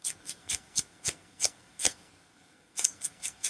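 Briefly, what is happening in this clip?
Fingernails or a comb scratching through hair on a dry, flaky scalp in short, crisp strokes.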